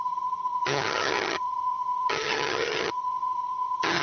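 Broadcast censor bleep: a steady tone near 1 kHz sounding three times, each lasting most of a second, blanking out words. Short stretches of studio noise with voices break through between the bleeps.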